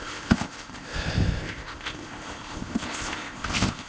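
Boots crunching through snow and dry brush in irregular footsteps, with a few sharp knocks, the loudest near the end.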